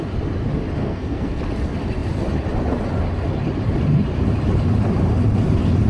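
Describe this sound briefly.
Metre-gauge electric train of the Atterseebahn on the move.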